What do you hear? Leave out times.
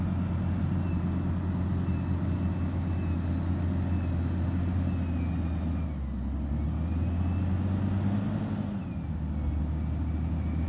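DISD SD300 wheel loader's diesel engine running under load as it pushes dirt, with a wavering high whine over the low engine drone.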